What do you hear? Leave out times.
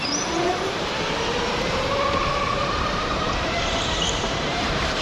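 Electric go-kart motor whining over wind and tyre noise as the kart drives.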